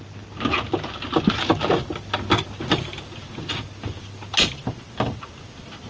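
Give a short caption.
Handling noise of aquarium accessories being unplugged: irregular clicks, knocks and rustling.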